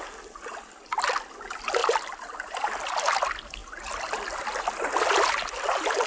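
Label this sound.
sea waves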